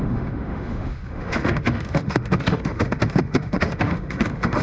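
Wind rushing on the microphone, then from about a second in, quick irregular slaps and knocks: a freshly landed lingcod thrashing against the plastic kayak.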